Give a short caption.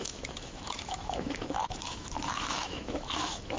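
Close-miked bites into French macarons, the crisp meringue shells crunching and crackling, with chewing between the bites.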